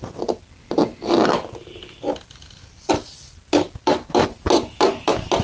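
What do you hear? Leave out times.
Small plastic doll figures and pieces of a Cabbage Patch Kids toy playset being handled and set down, making irregular clicks, taps and light scrapes.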